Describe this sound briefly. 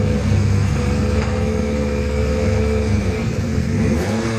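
Citroën DS3 rally car's turbocharged engine idling steadily.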